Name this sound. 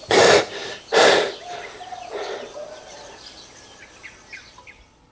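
birds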